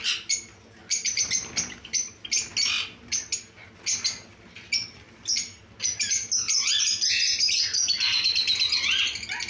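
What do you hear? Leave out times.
Caged Java sparrows chirping.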